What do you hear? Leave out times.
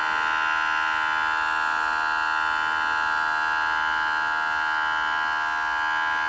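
Cordless airbrush compressor running with a steady motor whine, with air hissing out of the airbrush as it sprays paint continuously with the trigger held down.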